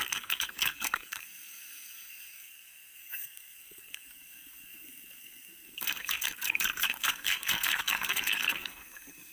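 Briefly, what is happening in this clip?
Scuba diver breathing underwater through a regulator.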